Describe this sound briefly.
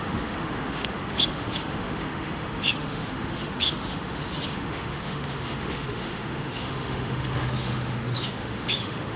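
Eurasian tree sparrows chirping: short, scattered chirps, a dozen or so, a few of them louder, over a steady background hiss.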